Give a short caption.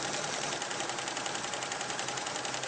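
Richpeace roll-to-roll computerised embroidery machine stitching at speed: a steady, fast run of needle strokes with a constant hum underneath.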